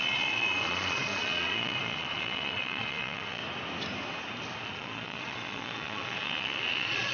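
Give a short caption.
Vehicle in motion on a highway: steady engine, road and wind noise.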